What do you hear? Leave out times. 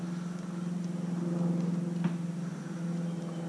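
A steady low motor hum with a few overtones, swelling and easing a little in level, with scattered light clicks and ticks over it.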